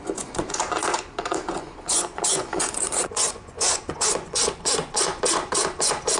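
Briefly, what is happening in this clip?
10 mm ratchet wrench clicking as nuts are backed off.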